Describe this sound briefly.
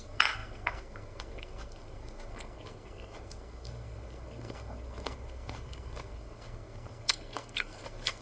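A person chewing and biting food close to the microphone.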